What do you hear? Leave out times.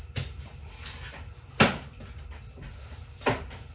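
Kitchen cupboard doors opening and closing and containers being taken out and handled.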